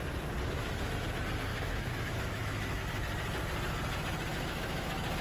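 Large diesel engine idling steadily, with a heavy, even low throb.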